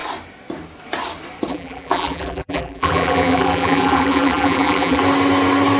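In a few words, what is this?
mixer grinder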